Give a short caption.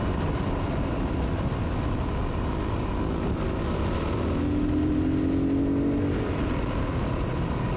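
Trail dirt bike engine under way on a gravel forest track, its pitch rising and falling several times as the rider accelerates and eases off, over a steady rush of wind and road noise.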